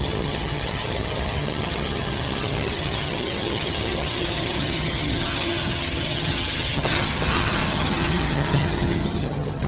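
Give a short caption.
Zip-line trolley pulley running along the steel cable.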